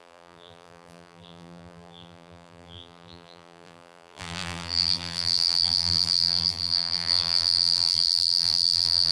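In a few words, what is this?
fishing reel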